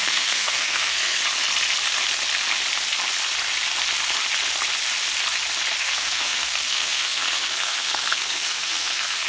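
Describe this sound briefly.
Buttermilk-marinated, breaded chicken pieces deep-frying in hot oil in a skillet: a loud, steady sizzle of bubbling oil.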